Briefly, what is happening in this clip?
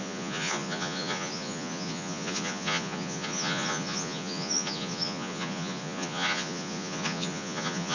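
Light clicks and clatter of carbon rods and a wire clip being handled at the tub.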